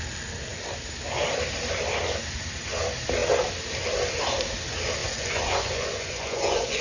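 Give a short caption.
Flour and butter sizzling in a pan as a roux is stirred with a wooden spoon.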